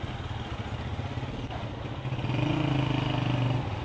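Motorcycle engine running while the bike is ridden, a steady hum that grows louder about halfway through as the rider opens the throttle, then eases off near the end.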